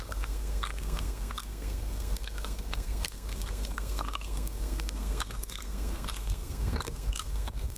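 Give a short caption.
Continuous dense crunching and crackling clicks, steady in level, over a constant low rumble.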